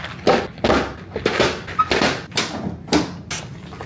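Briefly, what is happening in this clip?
Groceries being put away in a kitchen: an irregular run of knocks, thunks and rustles as bottles and packages are handled and set down and the refrigerator door is worked.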